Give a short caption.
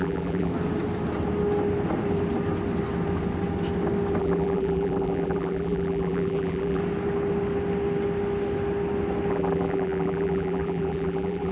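Cabin noise of an Airbus A320 on the ground just after landing.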